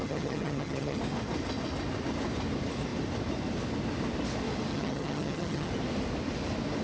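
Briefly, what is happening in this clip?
Circus train's flatcars, loaded with trailers and vehicles, rolling past on the rails with a steady rumble and the clickety-clack of wheels over rail joints.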